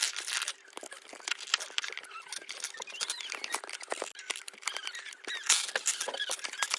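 Small plastic parts of a Bandai capsule-toy model of a Shinkansen N700A seat being handled close to the microphone: irregular clicks, taps and rubbing of fingers on plastic. It stops abruptly near the end.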